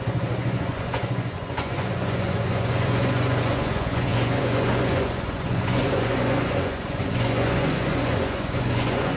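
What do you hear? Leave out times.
Baja Warrior 200cc minibike's single-cylinder four-stroke engine running as the throttle is opened and closed to test the cable.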